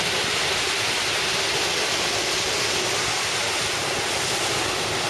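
Steady, even rush of distant jet noise from an Airbus A380's four engines on approach, blended with surf and wind on the microphone, with a faint steady hum underneath.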